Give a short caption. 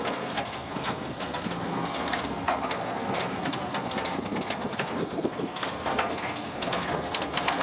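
Miniature park train under way: the open wooden passenger car rattling and clattering along its small-gauge track, a steady dense run of small knocks and clacks.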